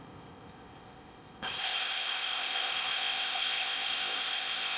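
Bird Mark ventilator delivering an IPPB breath: after a quiet pause it starts suddenly, about one and a half seconds in, with a loud steady hiss of gas flow carrying a faint whistle. The hiss runs for about three and a half seconds and cuts off sharply. The cut-off is the machine cycling off at its set pressure, a little over 15.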